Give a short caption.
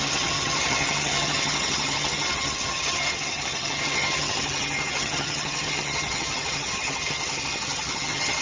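Home-built bandsaw mill running with its blade cutting lengthwise through a hard jowar-wood beam: a steady machine drone mixed with sawing noise.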